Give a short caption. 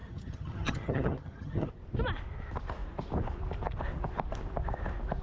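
Horse cantering cross-country, its hoofbeats thudding on a dirt and grass track, with wind rushing over a helmet-mounted microphone.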